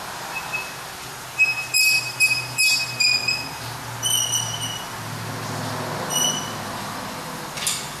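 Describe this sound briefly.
Broken head stud squeaking in its threads as an easy-out extractor turns it out of an LS3 engine block.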